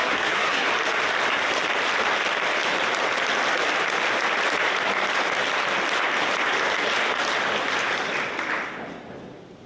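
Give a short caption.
Concert audience applauding steadily.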